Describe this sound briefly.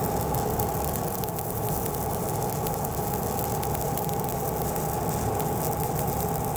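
Shielded metal arc (stick) welding with a 3/32-inch E7018 electrode running a fill pass on steel pipe.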